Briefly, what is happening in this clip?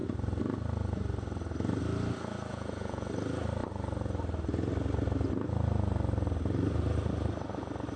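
Speedway motorcycle's single-cylinder engine running, its note rising and falling as the bike is ridden around the shale track.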